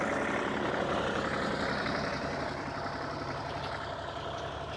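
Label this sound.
vehicle engine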